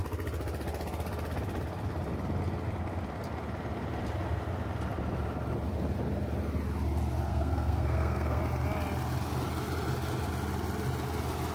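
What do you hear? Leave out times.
Engine of a walk-behind two-wheel tractor (power tiller) running steadily while it pulls a loaded trailer along a road.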